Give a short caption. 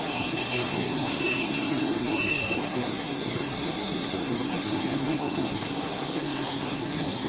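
Heavy road-construction machinery running steadily, with a reversing alarm beeping in several runs of evenly spaced high beeps.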